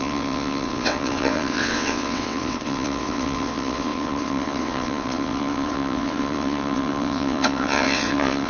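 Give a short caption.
Spatula scraping and pushing scrambling eggs across a stainless steel frying pan, in about six short scrapes.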